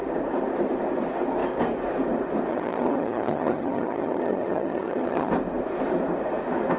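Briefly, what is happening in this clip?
A train running on rails, heard from the driver's cab: a steady rumble of wheels and running gear, with scattered sharp clicks as the wheels cross rail joints and switches.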